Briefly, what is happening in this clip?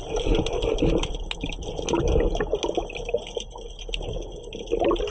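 Water recorded underwater: muffled, irregular swishing surges with scattered small clicks and knocks.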